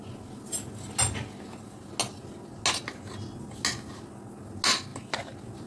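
A metal spoon clinking against the side of an aluminium pressure cooker as cooked biryani rice is turned over: about seven short, sharp knocks, roughly a second apart.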